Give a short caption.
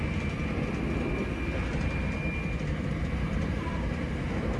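Hankyu 7300 series electric train running at speed, with a steady rumble of wheels on rail.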